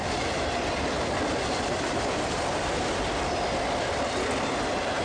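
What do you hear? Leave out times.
CSX ST70AH (SD70ACe-T4) diesel locomotive approaching and passing.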